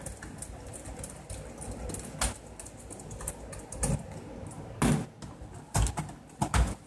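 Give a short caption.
Irregular plastic clicks and clacks from hands pressing down along a Toshiba Satellite A665 laptop's keyboard and handling its plastic case.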